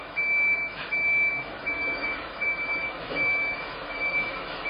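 A Mercedes-Benz van's reversing alarm beeping steadily as the van backs up: one high tone repeating about every three-quarters of a second, growing fainter after the first few beeps as the van moves away.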